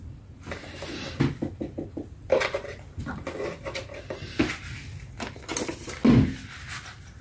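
African grey parrot's claws and beak on a stone windowsill: small clicks, taps and scratchy rustles, with a quick run of about five taps near the start and one sharp knock about six seconds in.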